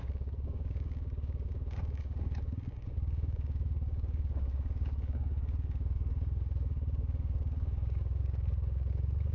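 Motorcycle engine running under load on a rocky trail, a steady low rumble that grows louder about three seconds in. A few sharp knocks and clatters come over it in the first three seconds.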